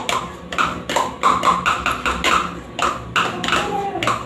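A metal spoon scraping and tapping inside a plastic measuring cup, knocking out the last of the melted margarine into a plastic bowl: a string of short, sharp taps at an uneven pace, roughly two to three a second.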